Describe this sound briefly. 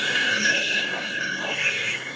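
DB Regio regional train slowing into a station, heard from inside the carriage.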